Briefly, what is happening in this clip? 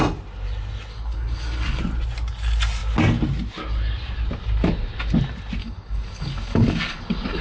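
Sharp knocks and clicks from a car driveshaft and its CV boot clip being handled on a wooden workbench, over a steady low rumble.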